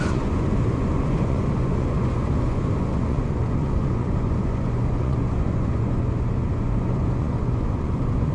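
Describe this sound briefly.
Cabin sound of a 2017 Subaru WRX STI's turbocharged 2.5-litre flat-four accelerating on track, with steady road noise.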